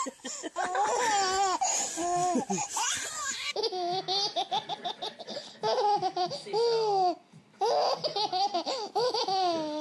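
Baby laughing hard in repeated bouts of high, breathy giggles, with a change to another baby's laugh about three and a half seconds in.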